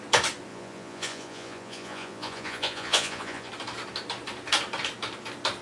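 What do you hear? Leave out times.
Typing on a computer keyboard: irregular key clicks at an uneven pace, with a few louder strokes among them.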